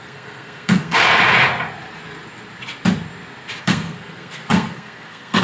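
A bare fist punching a green young coconut against a concrete floor: five hard thumps, the first followed by a longer noisy burst, then four more at a steady pace. The coconut has not broken.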